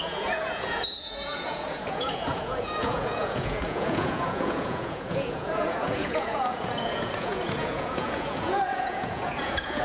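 A basketball being dribbled on a hardwood gym floor, over the steady chatter of spectators' voices; a brief high steady tone sounds about half a second in.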